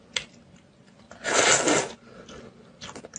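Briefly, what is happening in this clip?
A young child slurping noodles and soup from a bowl.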